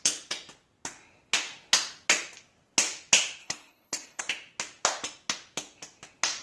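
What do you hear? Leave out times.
Hands slapping and patting a lump of raw clay during wedging.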